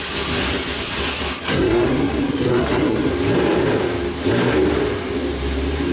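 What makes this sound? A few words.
car engine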